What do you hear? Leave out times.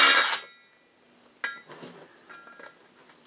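Cordless drill boring out a lug-nut hole in a steel wheel with the first, smaller of two DeWalt bits, cutting oiled steel.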